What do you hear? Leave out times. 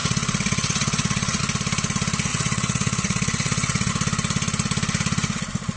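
Gasoline plate compactor's small single-cylinder engine running at working speed.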